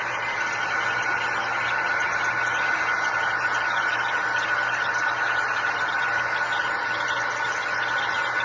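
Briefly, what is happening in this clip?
Hair dryer running steadily, loud, blowing on wet paint to speed its drying: an even rush of air with a steady fan whine.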